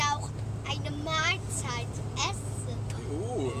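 Steady low drone of road and engine noise inside a pickup truck's cabin while driving, with a few short high-pitched voices over it and a lower voice near the end.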